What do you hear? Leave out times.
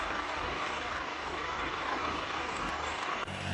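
Tractor engine running steadily.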